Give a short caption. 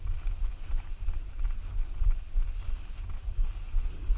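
Airflow buffeting a GoPro HERO4 Black's microphone in paragliding flight: a low, gusting rumble of wind noise.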